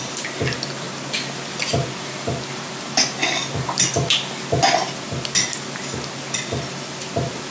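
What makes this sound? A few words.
toddler eating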